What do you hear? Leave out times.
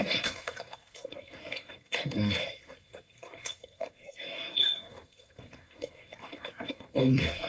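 A person chewing close to the microphone, biting and crunching crisp lettuce with hummus and tabbouleh, with irregular wet mouth clicks and crunches between bites.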